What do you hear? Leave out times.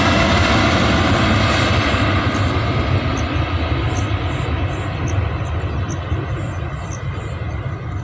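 Airbus A330-900neo's Rolls-Royce Trent 7000 turbofans at takeoff thrust as the airliner climbs out. The sound is loud, with tones sliding down in pitch as it passes.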